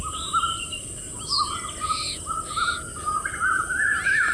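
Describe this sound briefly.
A chorus of birds chirping and calling, many short overlapping phrases without a break, over a steady high hiss.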